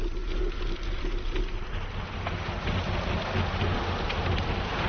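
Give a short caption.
Wind buffeting an action camera's microphone as a bicycle rides along a dirt path, with the tyres rolling over grit and gravel.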